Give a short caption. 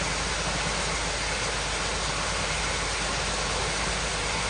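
Steady hiss of running water from a small stream.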